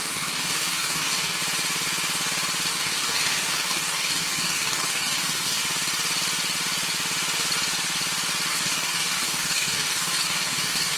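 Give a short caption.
Weima WM 900 tiller's 7 hp engine running steadily while the tiller works its rotary tines through the soil.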